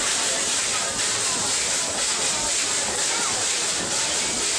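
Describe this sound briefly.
A steam locomotive's chime whistle blows several notes at once in three blasts.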